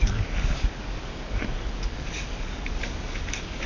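A few faint, scattered clicks and soft ticks over a quiet background hiss, like small handling and movement noises. There is the tail of a spoken word at the very start.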